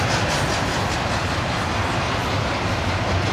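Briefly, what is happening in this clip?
Union Pacific double-stack intermodal freight cars rolling past: steady, loud wheel-on-rail noise with faint rhythmic wheel clicks.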